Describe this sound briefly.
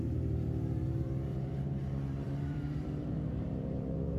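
Sport motorcycle engines revving hard as the bikes ride past at speed, the pitch climbing through the gears and falling away, in several separate passes that break off abruptly between them.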